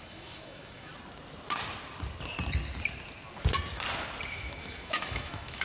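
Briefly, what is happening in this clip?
Badminton rally.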